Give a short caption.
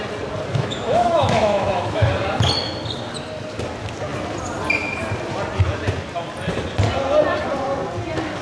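A handball bouncing and thudding on a sports-hall floor during play, in scattered sharp knocks, with players' shouts and calls echoing in the hall.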